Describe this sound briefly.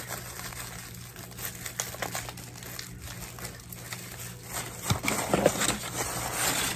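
Plastic wrapping and brown kraft packing paper crinkling and rustling as a potted plant is unwrapped by hand, with some tearing and a few sharp clicks.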